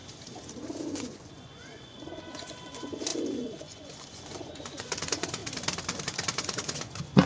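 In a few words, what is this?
pigeon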